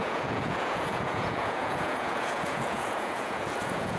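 Steady outdoor wind noise, with gusts buffeting the microphone in an uneven low rumble.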